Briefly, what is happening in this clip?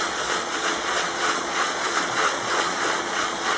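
Vacuum cleaner running, a steady loud airy hiss from its hose nozzle as it is drawn over pool-table cloth.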